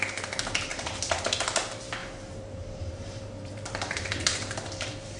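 Rapid tapping strikes of hands on a bare arm, percussive massage. They come in two bursts: the first about two and a half seconds long, the second about a second long, shortly before the end.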